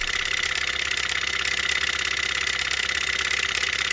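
Small hot-air Stirling engine kit running at a steady speed with a rapid, even ticking, driving a small DC motor as a generator.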